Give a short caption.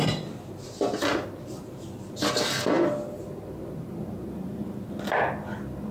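Kitchen knife cutting through rolled bread dough and striking a wooden board.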